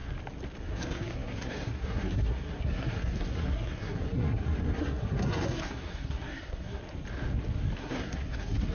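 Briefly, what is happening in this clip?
Wind buffeting the microphone over the rumble and rattle of a bike going fast down a dirt singletrack, with a few sharp knocks.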